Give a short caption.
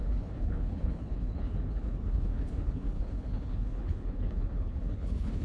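Elevated rapid-transit train (SEPTA Market-Frankford Line El) running along the track, heard from inside the front car: a steady, loud rumble of wheels on the rails, with a few sharp clicks along the way.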